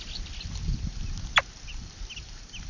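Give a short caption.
Chinese blackbird nestlings begging at the nest while being fed.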